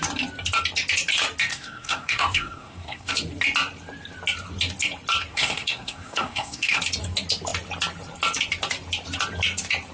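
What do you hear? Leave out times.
Sweet dough cutouts deep-frying in hot Dalda oil in an iron kadai: a continuous sizzle of dense crackles and pops.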